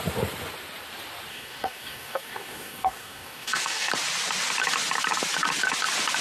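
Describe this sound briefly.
Raindrops hitting the camera and its microphone.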